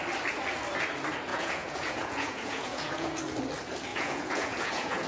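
A crowd of children clapping steadily, with some chatter, in a large echoing hall.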